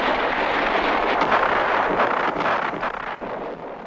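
Battle noise under war footage: a loud rushing rumble with a few sharp cracks, fading away over the last second.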